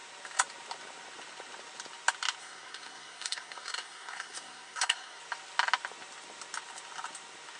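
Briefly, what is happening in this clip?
Hand screwdriver turning screws into a 360 mm radiator and its fan frame: irregular small clicks and metallic ticks throughout, from the driver tip and screw threads.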